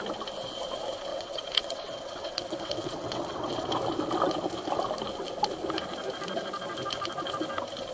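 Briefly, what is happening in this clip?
Underwater sound heard through an action camera's waterproof housing: a steady, muffled wash of water noise with scattered faint clicks.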